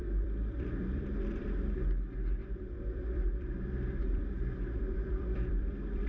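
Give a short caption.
Four-wheel drive running along soft beach sand, its engine pulling steadily under load. A heavy, continuous low rumble of wind buffets the outside-mounted microphone.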